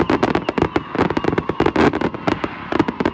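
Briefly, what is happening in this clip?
Aerial fireworks: a continuous, rapid barrage of overlapping shell bursts and crackling, with no break.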